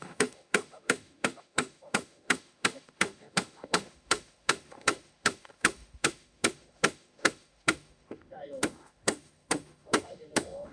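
Steady, fast chopping: sharp blade strokes into bamboo poles, about three a second, evenly spaced.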